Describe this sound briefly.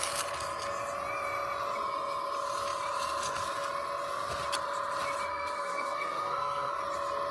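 Electric hydraulic pump of a 1/14-scale CAT 330F RC excavator whining steadily, its pitch wavering up and down as the boom and bucket load it while digging hard soil.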